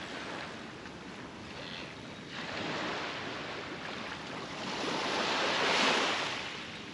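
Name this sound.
ocean waves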